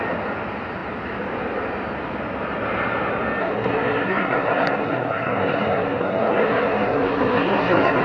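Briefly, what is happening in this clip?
Airbus A320-214's CFM56 turbofan engines on a landing approach, passing the listener.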